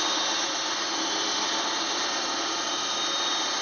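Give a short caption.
CNC milling machine spindle running a single-lip carbide cutter, milling a radius into a small carbon-steel part. It is a steady, many-toned machine whine that starts suddenly.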